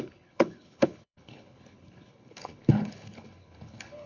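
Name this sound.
mortar and pestle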